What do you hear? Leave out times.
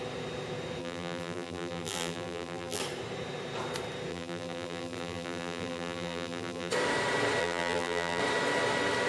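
Wide-format inkjet printer running a sublimation print job.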